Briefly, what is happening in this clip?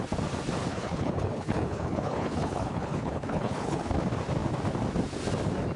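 Wind blowing on the microphone over the rush of water past the hull of a motor yacht under way at sea: a steady, gusty noise.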